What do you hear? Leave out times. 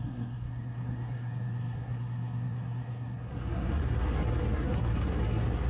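Water-well drilling rig's engine running steadily.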